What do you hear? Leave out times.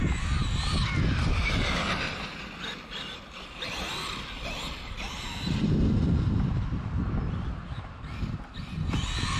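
Traxxas Wide Maxx RC monster truck's brushless electric motor and drivetrain whining, rising and falling in pitch as it speeds up and slows.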